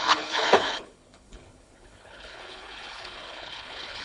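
Party noise of claps and voices cuts off about a second in. After a brief hush, a steady street-traffic ambience fades up and holds.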